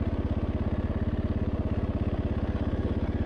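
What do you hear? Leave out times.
A 2016 KTM 350 XCF-W's single-cylinder four-stroke engine, fitted with a full Akrapovic exhaust, running loud and steady under throttle on the trail.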